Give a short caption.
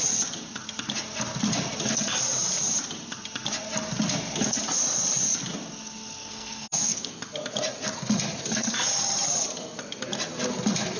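J.A.M. CPR ZERO ST WP automatic wire cut-strip-crimp machine running through its cycle.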